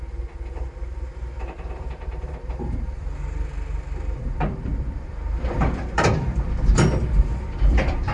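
A vehicle engine running steadily at low revs while metal clanks and knocks, the knocks starting about halfway through and coming thick and loud near the end.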